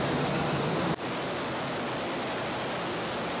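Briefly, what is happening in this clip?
Steady rushing of wind and sea water around the Ogasawara Maru ferry under way.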